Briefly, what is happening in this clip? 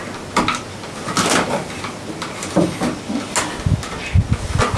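Scraping, rustling and light clicking of sheathed electrical cable being worked into a plastic electrical box on a wall stud.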